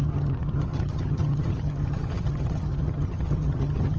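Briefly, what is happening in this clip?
Engine and road noise inside the cabin of a 1984 Mazda 626 driving along, a steady low rumble.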